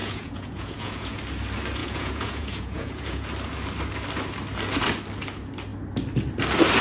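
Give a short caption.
Plastic courier mailer bag crinkling and rustling as it is cut open with scissors and handled.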